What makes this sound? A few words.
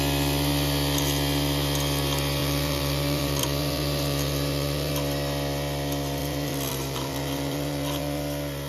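lawn edger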